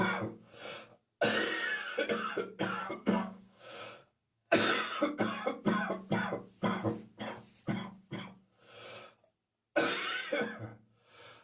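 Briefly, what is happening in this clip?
A person's hacking morning cough, coming in about ten fits of several quick coughs each, with short pauses for breath between them. The cough is becoming slightly drier but is still strong first thing after waking.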